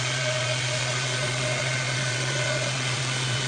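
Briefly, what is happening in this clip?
A motor-driven machine running steadily: a constant low hum with a higher whine that wavers slowly in pitch.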